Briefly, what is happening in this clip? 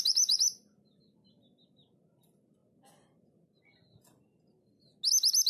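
Minivet (mantenan gunung) calling.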